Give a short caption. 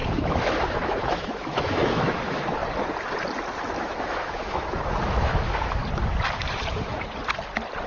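Water rushing and splashing along a sailing kayak's hull as it moves under sail, with wind buffeting the microphone in gusts.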